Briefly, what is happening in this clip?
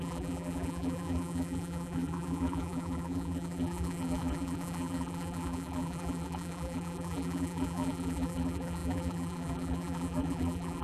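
Drag-racing Fox-body Mustang and the car in the next lane running loudly and steadily on the starting line.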